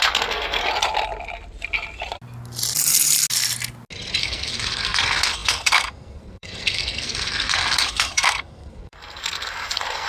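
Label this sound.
toy car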